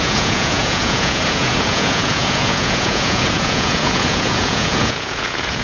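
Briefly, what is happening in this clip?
Heavy rain and flowing floodwater hissing steadily.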